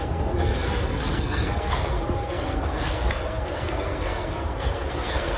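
Wind buffeting the microphone outdoors: a low, irregular rumble with faint hiss above it.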